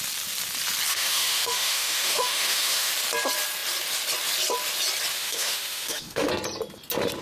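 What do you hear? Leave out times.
Sliced onions and dried red chillies sizzling in hot oil in an aluminium kadai, stirred and scraped with a metal spatula, with scattered clicks of the spatula against the pan.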